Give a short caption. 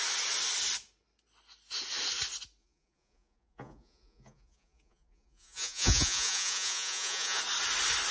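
Pressurised spray hissing from a nozzle onto the dismantled parts of a pair of secateurs.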